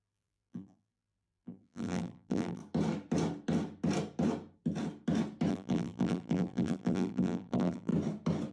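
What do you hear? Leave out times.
Broad metal scraper drawn back and forth over plastic film on a painted canvas, in runs of short scraping strokes with pauses between.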